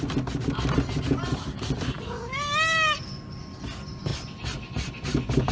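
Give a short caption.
A domestic cat chewing and tearing at a cardboard cereal box: a rapid, uneven run of crunching, crackling clicks.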